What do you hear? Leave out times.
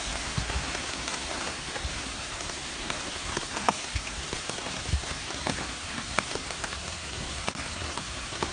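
Steady rain falling.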